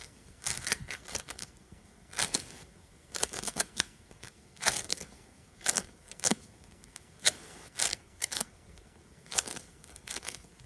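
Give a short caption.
Yellow floam (foam-bead slime) pressed and squeezed under fingers.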